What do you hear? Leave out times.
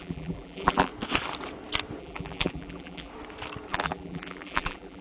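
Irregular metallic clinks and rattles as brass clock parts (movement, pendulum, winding key) are handled and set down on a table.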